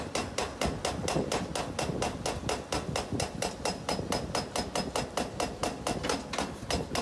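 Excavator-mounted hydraulic breaker hammering into the concrete of a culvert, a rapid, even train of sharp metallic blows at about five or six a second.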